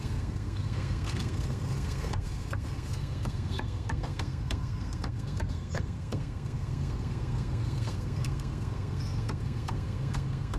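Busy street ambience: a steady low rumble of motor traffic, with many short sharp clicks and knocks scattered through it.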